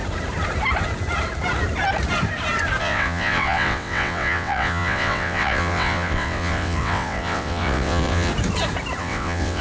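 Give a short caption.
A large flock of wild turkeys calling, many short calls overlapping all the time.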